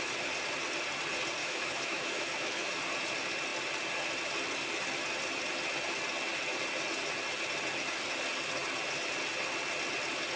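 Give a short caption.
Electric hand mixer running at a constant speed, its beaters whisking a thin egg mixture in a bowl, with a steady motor whine.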